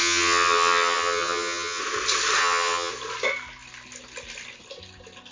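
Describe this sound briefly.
Boiled vegetables and their cooking water poured from an aluminium pressure cooker into a large steel pot.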